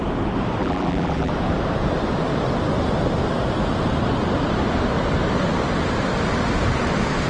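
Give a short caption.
Rushing white-water river, a loud, steady wash of water.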